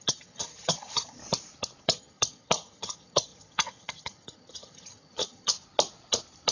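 A pestle pounding in a small coconut-shell bowl: sharp knocks in a steady rhythm, about three a second.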